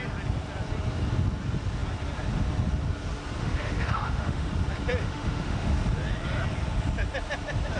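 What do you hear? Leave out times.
Wind rushing over the microphone on a boat under way on choppy water, a steady, fluttering low rumble.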